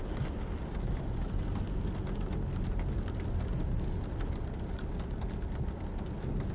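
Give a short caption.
Inside the cabin of a 2022 Lexus ES300h hybrid driving on wet roads: a low tyre and road rumble with rain ticking on the car.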